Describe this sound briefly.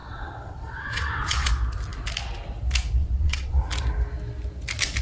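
Plastic 3x3 puzzle cube being turned by hand in quick, irregular moves: faint clicks and rasping of the layers sliding.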